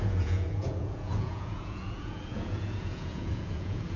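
A 1982 Schindler R-Series traction elevator car starting to travel: a steady low hum from the machine, with a faint whine rising in pitch over the first couple of seconds as the car accelerates, heard from inside the car.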